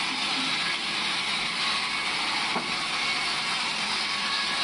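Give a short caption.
Large sawmill band saw running steadily, its blade ripping a wooden plank lengthwise.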